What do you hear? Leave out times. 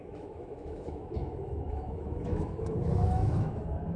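Electric bus pulling away.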